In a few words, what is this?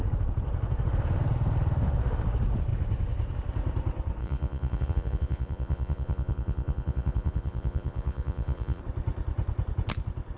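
motorcycle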